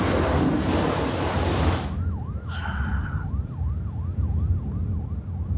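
A loud rustling noise for about two seconds, then a police siren in fast yelp mode, rising and falling about three times a second.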